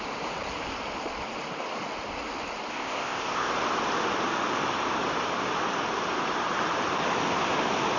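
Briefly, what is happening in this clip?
River in spate: fast brown floodwater rushing and churning, a steady roar of water.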